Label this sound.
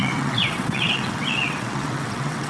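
bird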